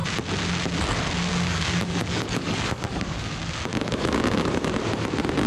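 Fireworks display with aerial shells bursting in a rapid string of sharp bangs and crackles. From about three and a half seconds in it thickens into a dense, continuous crackling rumble.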